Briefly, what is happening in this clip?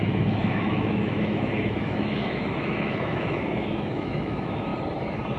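Helicopter flying away, its steady rotor and engine drone slowly fading.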